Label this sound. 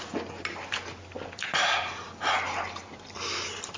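noodle slurping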